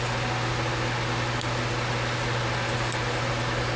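Steady low mechanical hum, with two faint clicks about a second and a half apart.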